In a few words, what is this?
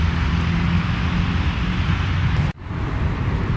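road traffic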